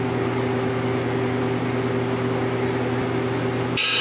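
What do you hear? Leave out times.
Steady electrical hum of shop equipment in a small workshop.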